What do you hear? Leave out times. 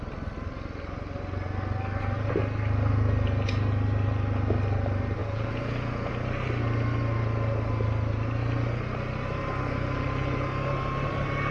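Single-cylinder 650 cc dual-sport motorcycle engine running.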